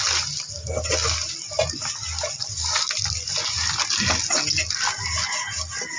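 Wet tearing and squelching as hands pull the tough skin and flesh apart on a raw blue marlin head, with irregular crackles from the plastic sheet beneath, over a low rumble that pulses about twice a second.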